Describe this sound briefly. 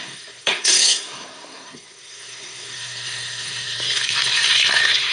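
Beef broth poured from a container into a pot of sautéed chickpeas and vegetables.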